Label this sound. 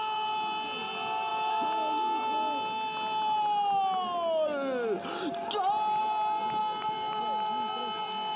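commentator voice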